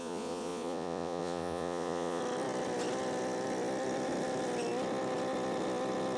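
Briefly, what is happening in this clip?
Farm tractor engine running steadily with a front loader.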